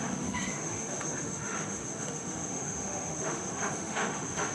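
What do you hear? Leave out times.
Insects chirring in a steady, fast-pulsing high trill.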